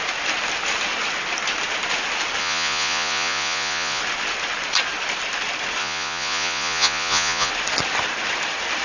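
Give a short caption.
Light rain starting to fall, a soft steady patter of drops on a skylight.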